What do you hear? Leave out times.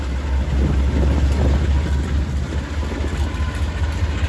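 Diesel-electric locomotives hauling covered hopper cars past close by.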